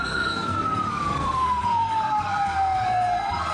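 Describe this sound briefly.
Fire engine siren wailing loudly over a low rumble.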